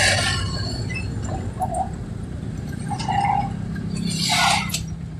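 Steady low engine hum and road noise from a vehicle on the move, with two short bursts of hiss: one at the start and one about four and a half seconds in.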